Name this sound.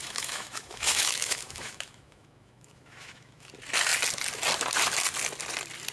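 footsteps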